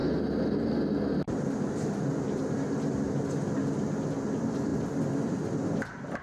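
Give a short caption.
Steady roar of a gas forge's burner heating steel.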